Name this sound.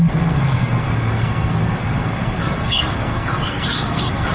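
crow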